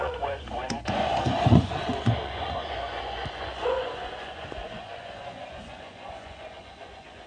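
Midland WR120EZ weather radio being switched to another station: a couple of sharp button clicks, then its small speaker playing a faint, unclear broadcast voice over hiss. The sound fades gradually toward the end.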